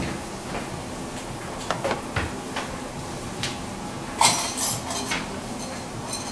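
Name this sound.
pepper mill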